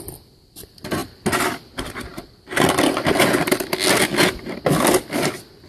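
Clear plastic blister tray and a small plastic bag of Nendoroid figure parts rustling and crackling as they are handled, irregular and louder from about two and a half seconds in.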